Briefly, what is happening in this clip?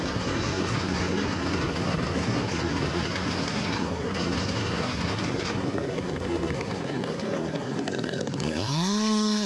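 Two-stroke chainsaw cutting elm wood.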